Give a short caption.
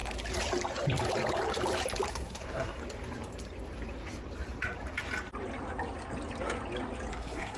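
Shallow underground stream trickling and splashing, with irregular scrapes and knocks from a man crawling through it.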